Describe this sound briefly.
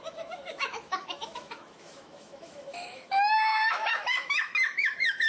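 A woman laughing hard in high-pitched bursts.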